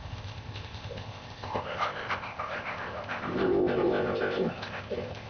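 A dog panting, starting about one and a half seconds in, with a short held whine-like tone around three and a half seconds in.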